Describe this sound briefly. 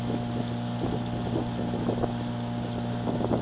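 Small motorboat's engine running with a steady drone.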